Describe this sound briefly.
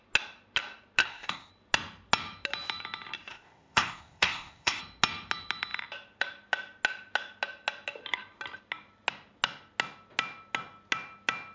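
Hand hammer forging red-hot angle iron on an anvil.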